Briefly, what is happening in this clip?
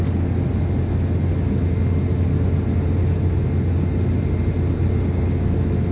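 Cabin noise of an Embraer 195 airliner climbing after takeoff: its GE CF34-10E turbofan engines and the airflow make a steady low rumble, with a faint steady whine above it.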